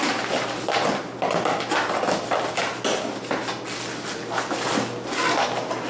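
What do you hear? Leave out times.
Cardboard appliance box being opened by hand: flaps pulled open and packing rustled.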